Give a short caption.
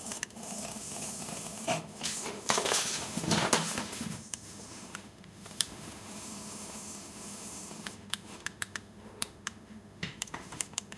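Small electric motor of a remote-controlled toy mouse whirring, rising and falling as it scoots across a tiled floor.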